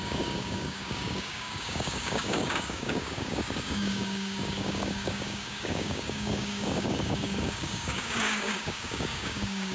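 Truck-mounted concrete boom pump running during a pour, with a steady hum that stops and restarts several times as the pump strokes. Over it come irregular slaps and splatters of wet concrete gushing from the end hose onto the slab.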